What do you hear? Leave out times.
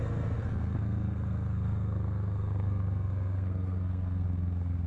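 Kawasaki Vulcan S 650 parallel-twin engine running under way as the motorcycle is ridden.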